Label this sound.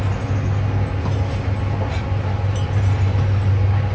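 metal washers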